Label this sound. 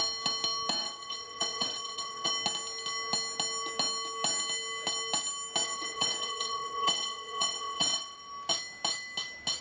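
cable car bell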